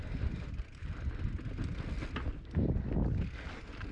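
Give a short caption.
Mountain bike rolling down a dirt trail: steady tyre and rattle noise with surges of wind rumble on the microphone and scattered clicks and knocks.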